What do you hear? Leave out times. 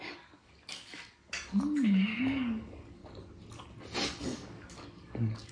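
A person eating laphing close to the microphone: short mouth and chewing noises and several noisy breaths.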